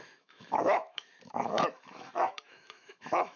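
A dog barking aggressively at a can it dislikes, a run of about five sharp barks spaced a little under a second apart.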